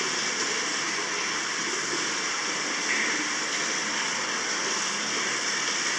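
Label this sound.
pouring water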